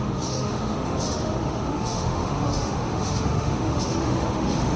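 A steady low motor-vehicle engine rumble, with a short high chirp repeating evenly about twice a second over it.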